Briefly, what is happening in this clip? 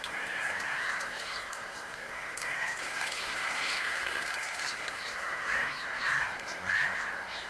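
Crows cawing again and again, over a steady hiss of water pouring from a plastic bottle into a pot of sand and water.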